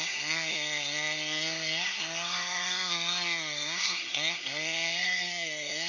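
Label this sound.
chainsaw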